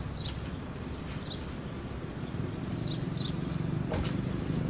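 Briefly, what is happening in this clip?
Songbirds chirping outdoors: short, high, falling chirps, often in pairs, over a steady low rumble.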